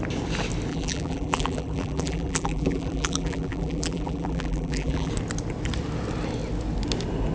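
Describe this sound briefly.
Close-miked biting and chewing of crispy battered cempedak fritters (cempedak goreng), with many short crunches of the fried batter scattered throughout.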